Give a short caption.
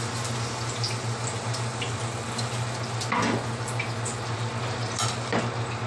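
Sunny-side-up eggs frying in oil in a nonstick pan, a steady sizzle with small crackles and pops throughout, over a steady low hum.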